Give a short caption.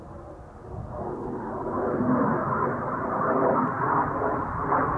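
Aermacchi MB-339 jet trainer's Rolls-Royce Viper turbojet passing overhead.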